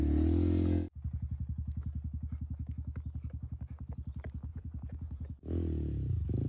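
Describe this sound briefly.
Trail motorcycle engine running under way, its revs rising and falling.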